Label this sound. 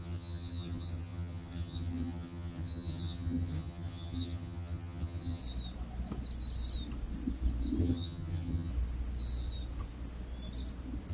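cricket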